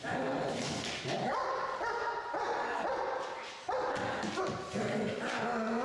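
German shepherd barking and whining in excitement while held back on a line, with a short pause just before the middle and a few knocks.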